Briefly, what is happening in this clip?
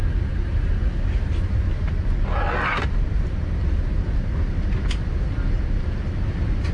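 Cabin noise of a Boeing 787-9 rolling on the ground after landing: a steady low rumble of the wheels and engines.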